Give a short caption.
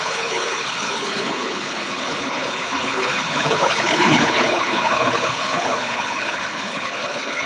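Tri-ang Hornby OO-gauge Flying Scotsman model locomotive running around a layout: a steady electric-motor whirr with wheels rattling over the rail joints, getting louder and softer as it passes nearer and farther. It is running well.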